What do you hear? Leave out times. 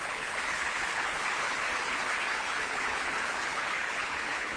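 A large theatre audience applauding.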